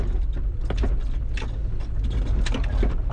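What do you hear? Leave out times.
Off-road 4x4's engine running at low speed on a rough dirt trail, heard from inside the cab, with knocks and rattles from the body and suspension over ruts and rocks.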